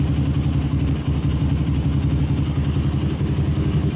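Yamaha sport quad's engine idling steadily with an even, rapid pulse, running to power its newly fitted LED light bars.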